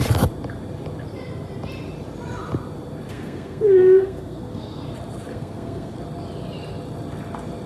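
A child's short voiced 'mm'-like sound about four seconds in, with a brief noisy burst near the start, while she chews a bite of donut; otherwise a quiet room.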